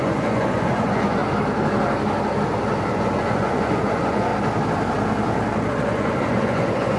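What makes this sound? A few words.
thresher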